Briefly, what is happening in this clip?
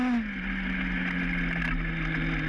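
Honda Hornet motorcycle's inline-four engine under way.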